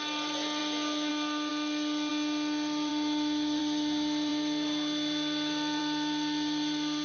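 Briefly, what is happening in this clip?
CNC router spindle running at a steady whine while its bit mills grooves into a wooden door panel, with a rough cutting noise of the bit chewing through the wood under the tone.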